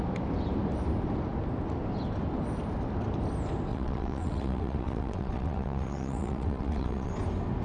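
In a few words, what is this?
ambient noise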